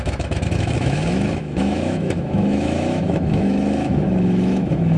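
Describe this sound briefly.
Engines of a GMC 400 4x4 pickup and a 7.3 diesel school bus revving hard under load as the two vehicles pull against each other.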